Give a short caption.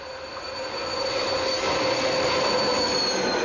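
A locomotive passes close.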